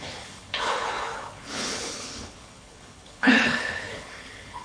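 A woman breathing hard during a bodyweight exercise: three forceful breaths about a second or more apart, the last, some three and a half seconds in, the loudest.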